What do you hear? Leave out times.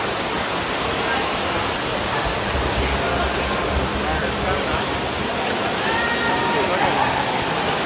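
Swim-meet crowd cheering and shouting in an echoing indoor pool hall over a steady rushing din.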